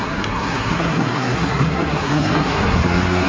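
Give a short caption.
Street traffic: cars and a truck driving past, their engine and tyre noise swelling and fading.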